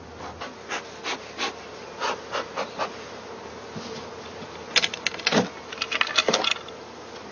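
Honeybees buzzing steadily at an open hive, with a series of short clicks and knocks over it, loudest in a cluster around four and a half to six and a half seconds in.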